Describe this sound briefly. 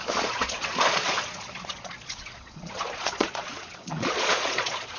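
A black dog diving and swimming in a stock-tank pool after a sunken Kong toy: water splashing and sloshing in uneven bursts.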